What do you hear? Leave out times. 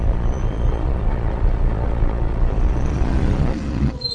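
A bus arriving.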